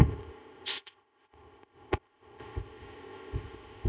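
A single sharp click about two seconds in, with a few fainter ticks before it and faint low thumps later, over quiet room tone.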